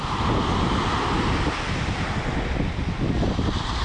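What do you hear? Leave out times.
Ocean waves breaking and washing up a sand beach, the rush swelling and easing several times.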